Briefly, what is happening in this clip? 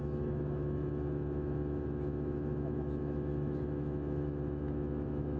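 Jet airliner cabin noise from an Airbus A320-family easyJet jet in flight: a steady, loud engine drone with a low roar and several steady humming tones, unchanging throughout.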